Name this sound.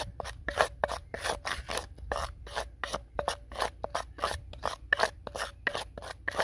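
spatula stirring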